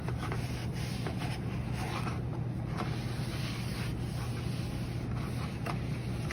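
Scattered rubbing and scraping of a sponge wiping clay out of a potter's wheel splash pan, over a steady low hum.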